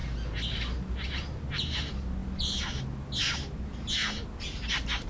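Male satin bowerbird giving a run of short, rasping calls at his bower, several a second, louder toward the middle.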